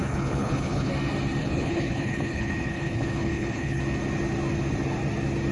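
Large vehicle engine idling, a low hum with a thin high whine held steady above it.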